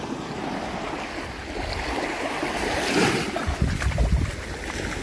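Sea waves washing on the beach, with wind buffeting the microphone in gusts, strongest a little after halfway.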